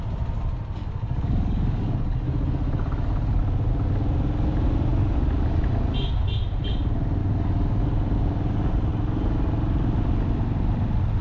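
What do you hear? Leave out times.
Road traffic: steady engine and tyre noise from vehicles driving on a city street.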